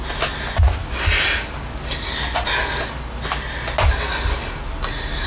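Bare feet stepping and landing on an exercise mat during lunges, giving a few soft, low thuds at irregular intervals with faint rustling between.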